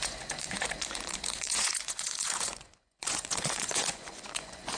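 Small clear plastic bags holding metal cabochon settings crinkling and crackling as they are handled, with a brief total break in the sound about three seconds in.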